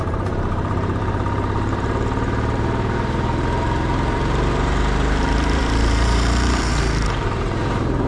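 Motorcycle engine running steadily while riding, its note dropping about six and a half seconds in.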